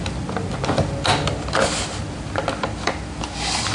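Plastic set squares being slid and set down on a drawing board: light scraping and small clicks, with one sharper click a little over a second in.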